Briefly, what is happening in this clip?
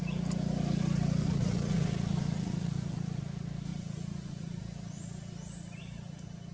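A motor vehicle driving past.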